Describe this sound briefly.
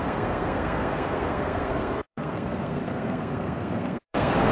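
Steady rush of flowing water across three short clips joined by abrupt cuts.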